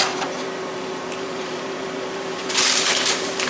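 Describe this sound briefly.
Handling shredded cheese for the topping of a baking pan.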